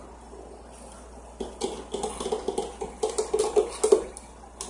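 Ice being crunched and chewed right at a microphone: a quick run of sharp, crackling crunches starting about one and a half seconds in and stopping shortly before the end.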